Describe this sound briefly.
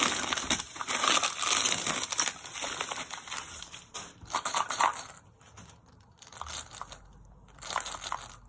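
Plastic bubble wrap crinkling and rustling in irregular bursts as it is handled and pulled out of a cardboard box, with a few knocks.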